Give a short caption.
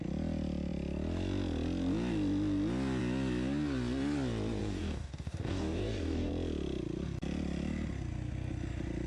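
Suzuki RM-Z 250 four-stroke single-cylinder motocross bike being ridden, heard from on board. Its engine note rises and falls again and again as the throttle is opened and closed.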